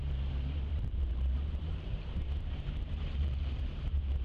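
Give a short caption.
A boat motor runs steadily.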